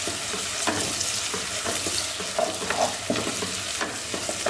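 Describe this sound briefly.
Chopped onions sizzling as they fry in hot oil in an aluminium pressure cooker, stirred with a wooden spatula that scrapes against the pot.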